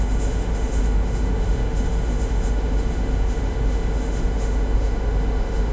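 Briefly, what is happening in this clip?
Pen writing on paper.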